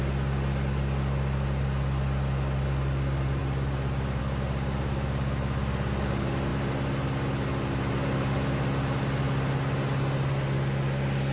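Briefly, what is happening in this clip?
Beechcraft 18's twin piston engines running steadily in cruise flight, heard from inside the cockpit as a loud, even, low drone.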